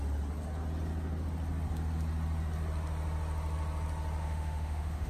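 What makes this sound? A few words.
truck engine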